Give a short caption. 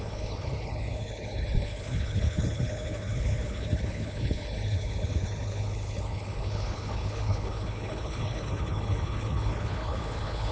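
Farm tractor's diesel engine running steadily as it pulls a tillage implement through loose soil.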